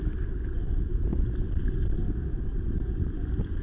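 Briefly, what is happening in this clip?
Wind rumbling on the microphone of a camera riding along a flooded path, with tyres swishing through puddles and standing floodwater and a few light clicks.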